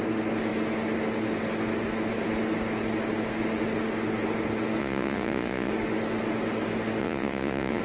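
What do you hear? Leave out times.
A steady machine hum over a hiss.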